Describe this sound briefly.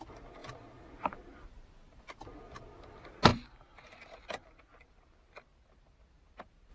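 Car key and keychain rattling in the ignition of a 2000 Nissan Maxima.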